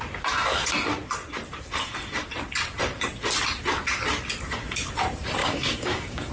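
Close-up eating sounds: wet chewing and lip-smacking, with spoons clicking against bowls now and then.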